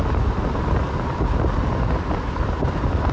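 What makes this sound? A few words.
engine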